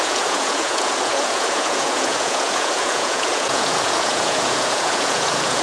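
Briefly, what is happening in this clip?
Shallow river flowing over a stony bed: a steady, even rush of water.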